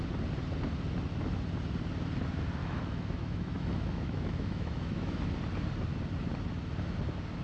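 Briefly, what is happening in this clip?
Wind rushing and buffeting on the microphone over the low drone of a Harley-Davidson Road Glide Limited's V-twin and road noise, cruising steadily at highway speed.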